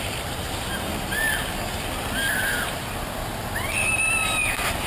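A few short, high rise-and-fall animal calls, the last one longer, over a low steady rumble.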